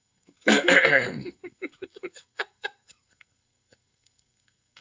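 A person's burst of laughter about a second in, breaking into a run of short, rapid laughs about four a second that stop near the three-second mark.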